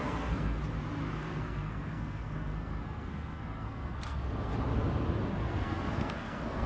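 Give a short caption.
Street traffic ambience: a car passing.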